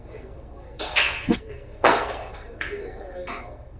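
Pool cue striking the cue ball on a kick shot, followed by hard clicks of billiard balls and cushion knocks: a loud crack about a second in, a second loud crack about two seconds in, then a few lighter knocks.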